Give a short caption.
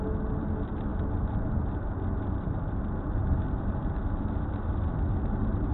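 Steady road noise of a car driving on a highway in the rain, tyres on wet pavement and engine heard from inside the cabin.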